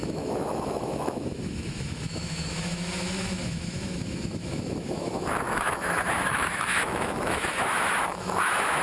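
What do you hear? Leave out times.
Tricopter's three electric motors and propellers buzzing in flight, heard from the onboard camera, with wind rushing over its microphone.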